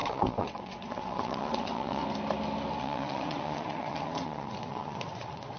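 A couple of footsteps crunching in snow at the start, then a low steady hum that swells and slowly fades, like a vehicle going by.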